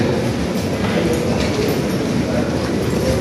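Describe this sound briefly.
Footsteps of several people walking on a tiled station floor, with a faint murmur of voices.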